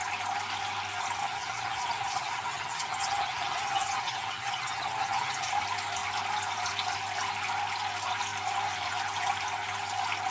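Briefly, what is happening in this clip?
Several thin streams of water falling from a tank filter's perforated spray bar and splashing onto the water surface, a steady even splashing, with a low steady hum underneath.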